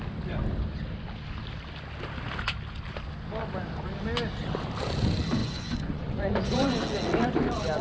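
Wind buffeting the camera microphone on a small boat at sea, with water moving against the hull: a steady low rumble throughout. A few sharp clicks and, in the second half, stretches of hiss come and go, along with faint voices.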